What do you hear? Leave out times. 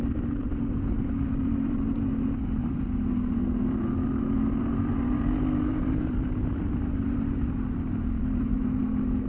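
Adventure motorcycle's engine running at road speed over a steady rush of road and wind noise.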